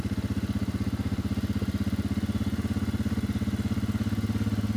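Quad bike engine running steadily at low, even revs, with a rapid, regular pulse.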